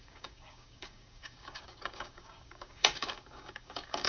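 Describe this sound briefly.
Plastic clicking and clatter as the revolving plastic ammo drum of a toy R/C blaster turret is handled and lifted off its geared mount. It starts with faint scattered ticks.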